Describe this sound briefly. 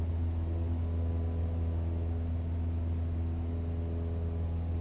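Twin-turboprop ATR airliner's engines and six-bladed propellers droning at high power as it rolls down the runway away from the listener, a steady deep hum with a buzzing overtone.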